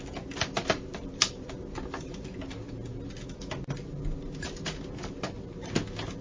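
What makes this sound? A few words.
printer parts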